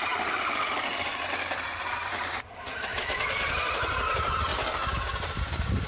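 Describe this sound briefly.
Electric motor and gears of a 1:12 scale remote-control toy car whining as it drives over concrete paving, the pitch rising and falling with the throttle, over a rumble of the plastic tyres.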